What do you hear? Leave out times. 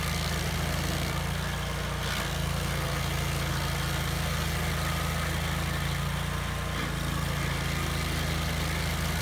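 Vermeer stump grinder's engine running steadily under load while its cutter wheel grinds into a stump, throwing chips, with the engine note shifting briefly a few times as the wheel bites.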